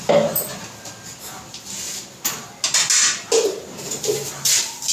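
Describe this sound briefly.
Kitchen dishes and utensils clattering.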